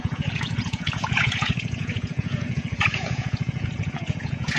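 A water pump's engine running in the background with a steady, fast chug, while water trickles and hands squelch through wet mud.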